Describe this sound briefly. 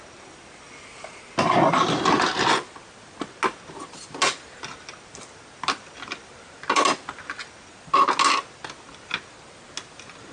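Hobby tools being set out on a table: a case of screwdrivers put down and handled, with scattered clicks, clinks and clatters of small metal tools.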